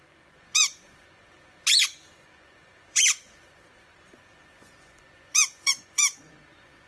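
Blue rubber squeaky toy ball squeaking as a pug puppy nudges it. The high-pitched squeaks come in three singles about a second apart, then a quick run of three, and one more at the end.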